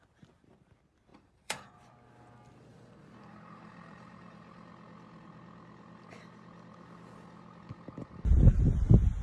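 An electric radiant space heater switched on with a single sharp click, then a steady hum as its elements heat up. Near the end a much louder rumble of wind on the microphone cuts in.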